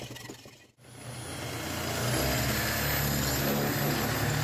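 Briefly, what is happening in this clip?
Hacksaw strokes through wooden knife-handle scales in short, choppy bursts.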